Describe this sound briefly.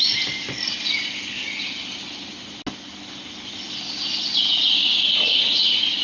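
Outdoor countryside ambience: a steady high-pitched insect drone, with spells of chirping from insects and birds coming and going.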